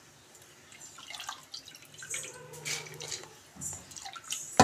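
Dal being stirred by hand into hot water in a pressure cooker pot: faint watery drips and small splashes, then a single sharp knock near the end.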